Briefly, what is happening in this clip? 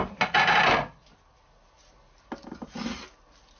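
Wooden cutting board handled on a larger wooden board.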